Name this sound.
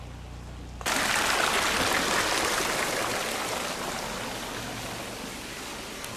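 fountain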